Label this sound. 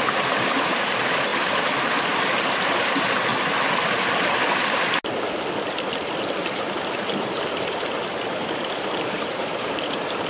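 stream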